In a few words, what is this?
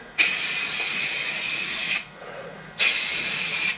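spray can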